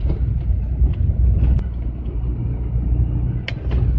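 GAZelle van driving, heard from inside the cab: a steady low rumble of engine and tyres on old patched asphalt. A few short sharp clicks or knocks come through, the clearest near the end.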